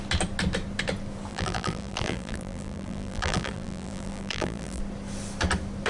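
Typing on a computer keyboard: irregular short runs of key clicks with pauses between them, over a faint steady hum.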